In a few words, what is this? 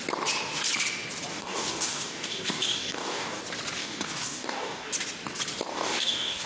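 tennis rally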